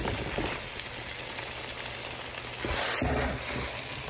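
Spatula stirring French-style green beans and shredded cheese through a thick white sauce in a pan: soft wet scraping strokes, louder about three seconds in, over a steady faint sizzle from the hot sauce.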